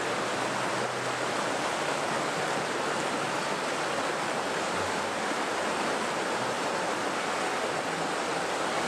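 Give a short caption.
Fast river water rushing over rapids: a steady, loud, even rush of water.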